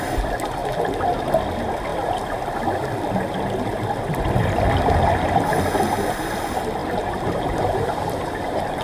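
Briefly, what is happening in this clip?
Scuba diver breathing through a regulator underwater: a short hiss on each breath in.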